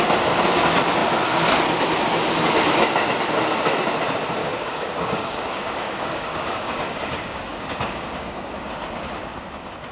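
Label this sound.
train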